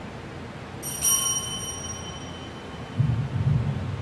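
A single strike of an altar bell about a second in, its ringing tone fading away over about a second, marking the priest's genuflection after the elevation of the consecrated host. A brief low sound follows near the end.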